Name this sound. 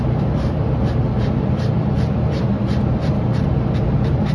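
marker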